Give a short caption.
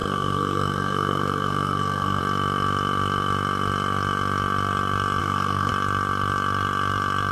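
Vacuum pump running steadily to evacuate a glass bell jar: a constant motor hum with a steady high whine over it.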